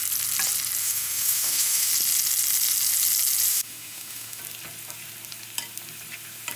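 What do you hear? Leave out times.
Chopped onions sizzling as they fry in hot oil in a metal pot, stirred with a wooden spoon.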